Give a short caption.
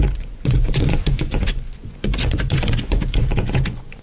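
Typing on a computer keyboard: an uneven run of keystrokes with a few short pauses.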